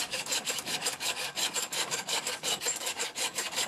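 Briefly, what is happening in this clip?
Hot forged steel blade hissing in quench water, in two loud bursts.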